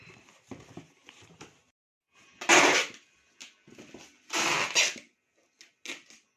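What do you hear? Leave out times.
Packing tape being pulled off the roll in short, loud rips, about ten of them spread out, while a cardboard box is sealed, with quieter handling of the box between the rips.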